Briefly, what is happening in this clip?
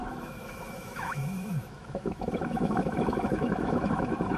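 Scuba regulator breathing underwater.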